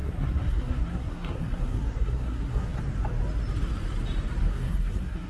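Steady city street background: a low rumble of road traffic with a few faint clicks and knocks.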